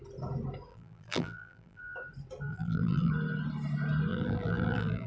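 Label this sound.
car door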